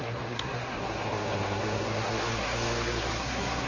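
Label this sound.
engine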